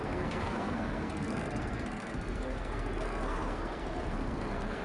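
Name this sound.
ambient noise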